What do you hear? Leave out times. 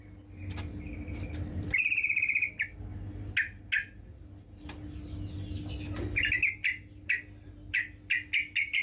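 Caged yellow-vented bulbul (trucukan) singing loudly in repeated bursts of fast chattering trills, about eight in all, with short sharp call notes between them.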